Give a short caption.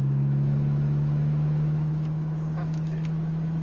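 Toyota MR2 AW11's mid-mounted 1.6-litre twin-cam four-cylinder engine running at steady cruising revs, heard from inside the cabin as a steady drone over road noise.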